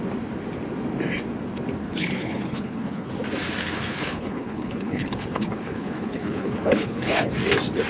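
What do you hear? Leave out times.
Ratchet and socket on an oil filter as it is worked loose under the vehicle: scattered metal clicks, knocks and scrapes over a steady background hum.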